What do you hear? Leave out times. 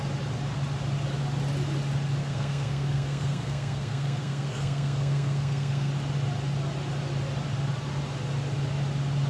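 Steady drone of a ventilation fan with a strong low hum, unchanging throughout.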